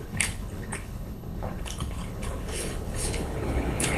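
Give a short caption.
Close-up eating sounds: a person chewing and smacking, with irregular wet clicks and crunches.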